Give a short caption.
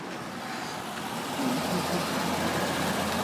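A car passing close by.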